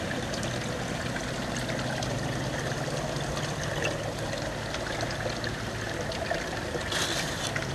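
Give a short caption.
Water running steadily over a sluice box as dirt is washed through it, with a steady low hum underneath.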